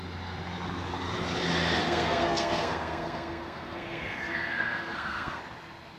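A motor vehicle passing by on the road alongside: its engine swells to a peak about one and a half seconds in and fades away, with a whine that slides down in pitch as it goes.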